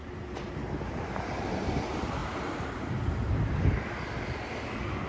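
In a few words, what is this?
traffic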